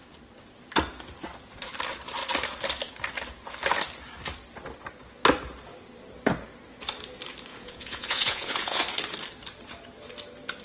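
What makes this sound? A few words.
card pack wrapper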